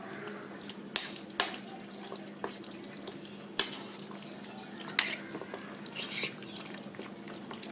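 Sliced raw beef being squeezed and mixed by hand in a bowl of teriyaki marinade with onion: soft wet squelching, with a few sharp clicks against the bowl.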